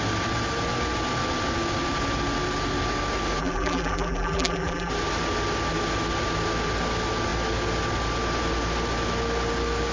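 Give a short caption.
Automated people-mover train running through its tunnel, heard from inside the car.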